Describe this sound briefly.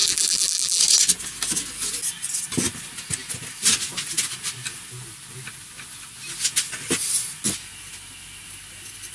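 Hand-work on small steel hardware: scattered clicks and taps of a bolt, washer and nut being fitted through a wooden pivot.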